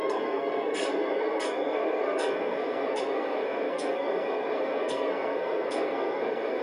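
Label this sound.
model train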